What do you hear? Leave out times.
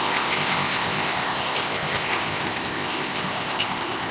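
Model railway container train running past on the track.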